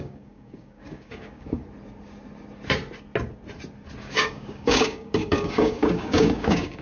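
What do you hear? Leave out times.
Irregular knocks and clatters of hard parts being handled, such as an air fryer's basket and grill plate, in two busy spells with a pause between, over a faint steady hum.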